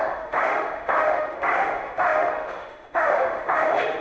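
German Shepherd barking at a protection helper, about seven loud barks roughly half a second apart, with a short pause before the last two. Each bark echoes briefly.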